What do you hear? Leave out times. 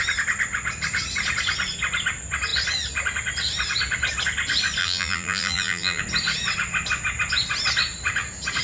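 Small songbirds chirping and twittering rapidly in a dense, unbroken stream of overlapping high notes, over a steady thin high whine.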